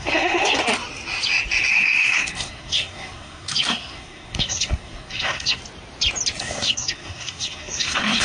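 A goat bleats in the first couple of seconds, a wavering call. After that come short, scattered crunches and scrapes of snow being scooped by hand into a plastic jug.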